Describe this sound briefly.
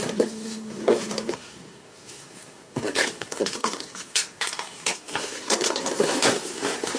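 Makeup being handled and packed away: plastic compacts and cosmetic bottles clicking shut and clattering on a tabletop as they go into a fabric tote bag, in scattered bursts of small knocks.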